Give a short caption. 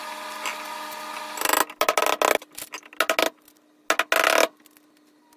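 Kitchen prep handling sounds.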